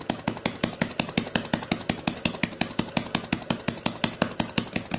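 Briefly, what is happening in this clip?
Model vacuum (flame-licker) engine running steadily, its burner flame drawn into the cylinder on each stroke.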